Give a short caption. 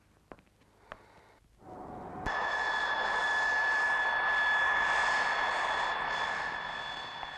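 Aircraft engine noise: a steady high whine over a rushing roar.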